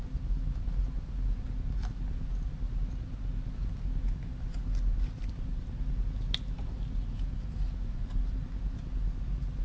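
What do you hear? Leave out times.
Paper craft pieces handled on a cutting mat.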